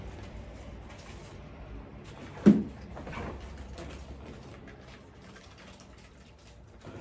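Rustling and light clicks as clip-on decorations are pulled off an artificial Christmas tree, with one loud thump about two and a half seconds in.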